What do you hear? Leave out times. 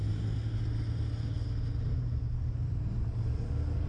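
Chevrolet Silverado pickup revving hard as it tries to pull a travel trailer through deep snow, its wheels spinning and throwing snow: the truck is struggling for traction.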